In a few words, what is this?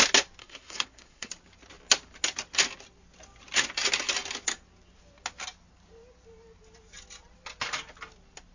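printer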